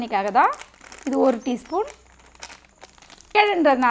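A person speaking in short phrases, with a pause of about a second and a half before the speech starts again near the end.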